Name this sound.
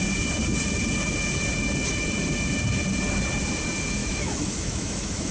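sock printer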